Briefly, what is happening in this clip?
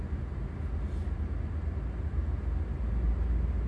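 Cabin noise of an Infiniti Q50 Red Sport cruising on a snow-covered highway: a steady low drone of tyres and engine, with occasional faint ticks.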